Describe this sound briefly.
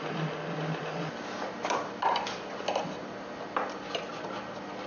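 Hands working wires and small plastic parts around a 3D printer's aluminium frame: scattered clicks, taps and rustles.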